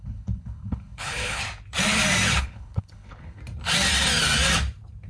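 Small cordless drill-driver running in three short bursts, the first quieter, as it drives the screw of a strap button into a wooden guitar body.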